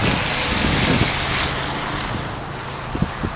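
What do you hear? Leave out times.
A Dodge SUV drives past on the wet, slushy road.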